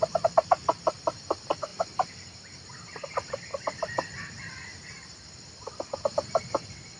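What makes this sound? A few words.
junglefowl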